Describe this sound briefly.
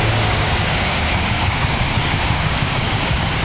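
General Electric diesel-electric locomotive approaching and passing with its train.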